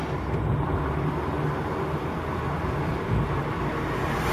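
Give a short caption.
Peugeot 307 CC convertible driving with the roof down.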